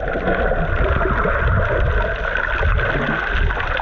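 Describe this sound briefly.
Water rushing and gurgling along the hull of a sail yacht under way, a steady wash with irregular low rumbles underneath.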